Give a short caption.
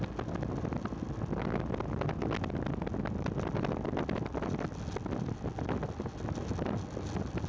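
Aprilia Pegaso 650 Strada's single-cylinder engine running steadily while riding, mixed with wind rushing over the microphone.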